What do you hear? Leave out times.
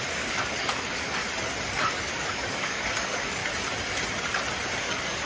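Hailstorm: a steady hiss of hail and rain coming down.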